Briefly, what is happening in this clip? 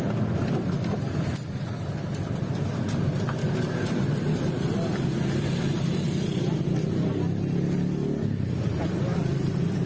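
Steady low roar of a gas-fired wok burner under a large wok of frying rice.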